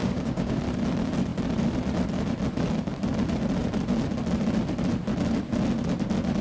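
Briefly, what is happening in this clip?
A massive barrage of voladores (rocket fireworks) bursting without pause. The bangs come so thick they merge into one loud, steady din, with individual cracks showing through.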